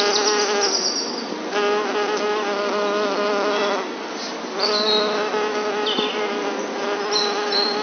Sound effects > Natural elements and explosions
Bumble bee examining flowers
A bumble bee in a garden in south-east England looking for pollen at 5pm in April
insect, bumble, uk, garden, pollen, summer, nature, field-recording, bee